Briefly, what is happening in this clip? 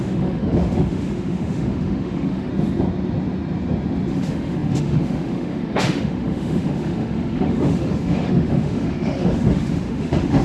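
London Underground District Line train heard from inside the carriage as it runs along the track, with a steady rumble and hum.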